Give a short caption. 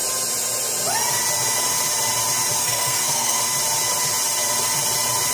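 KitchenAid Professional 5 Plus stand mixer running at high speed, its beater whipping a thick soap frosting.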